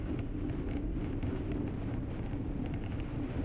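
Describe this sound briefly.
Loud, steady wind noise buffeting the microphone of an action camera on a bicycle speeding downhill, with a steady low hum beneath it.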